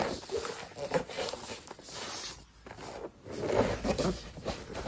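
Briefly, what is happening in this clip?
Irregular rustling and scraping from a pair of basketball shoes being handled, with short clicks and scuffs coming and going.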